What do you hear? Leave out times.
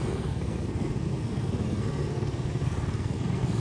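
Motor vehicle engine running under way, with road and traffic noise.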